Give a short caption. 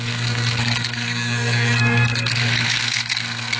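Electric motor and propeller of an RC airboat running with a steady low hum, overlaid by a dense crackle of small clicks.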